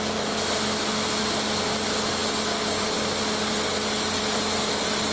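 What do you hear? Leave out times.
Crane-hung vibratory pile hammer running steadily, a constant mechanical hum with a steady whine, as it sinks steel piles into the ground.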